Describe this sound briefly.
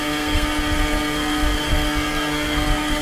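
Steady electrical hum made of several fixed tones that never change, over a low, uneven rumble.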